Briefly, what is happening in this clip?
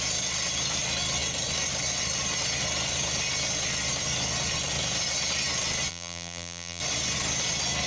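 Truck-mounted borehole drilling rig running steadily while air-drilling: the rig's engine and compressor running under load, with the drill working in the hole and compressed air blowing dust and mist out of the borehole as a steady high hiss.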